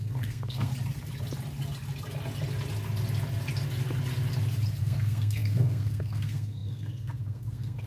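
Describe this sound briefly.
Water sounds over a steady low hum.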